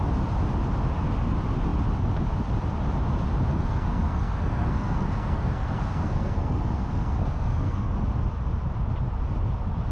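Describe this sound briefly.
Steady road and wind noise of a car driving along a city road, a constant low rumble of tyres with a wind haze over it.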